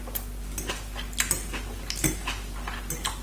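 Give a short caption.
A metal fork clicking and scraping against a ceramic salad bowl in short, irregular clicks, over a steady low hum.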